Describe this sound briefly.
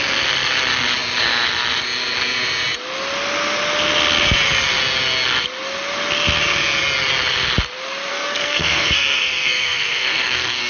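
Angle grinder cutting W2 high-carbon steel bar along a blade outline: the disc grinds through the metal with a hiss over a steady motor whine that rises and sags back as the cut bites and eases. The sound comes in several stretches separated by sudden breaks.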